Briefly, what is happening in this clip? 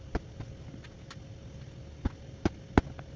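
Aari hook needle punching in and out of net fabric while chain-stitching a zari (metallic thread) outline.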